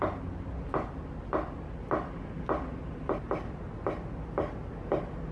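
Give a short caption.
Chef's knife cutting a thin egg crepe into strips and knocking down onto a wooden cutting board.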